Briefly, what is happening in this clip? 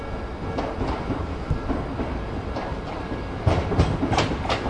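Unpowered Odakyu 5000-series electric train cars rolling past at slow speed, hauled on a delivery run, their wheels clacking rhythmically over rail joints.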